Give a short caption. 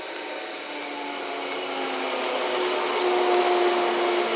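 JNR 115 series electric multiple unit pulling in and braking to a stop: motor and wheel noise falling in pitch as it slows.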